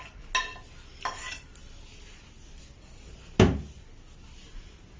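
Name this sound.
pots and pans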